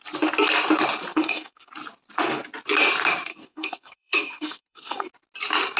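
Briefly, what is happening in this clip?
A metal spoon stirring food in a metal pot. It scrapes and clinks against the pot in a long run of short, irregular strokes.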